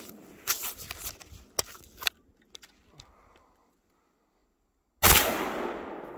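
Rifle fire at exploding Tannerite targets: the rumble of one blast dies away, a few sharp clicks follow, and then one sudden, very loud blast comes about two-thirds of the way in. It rolls away slowly through the woods.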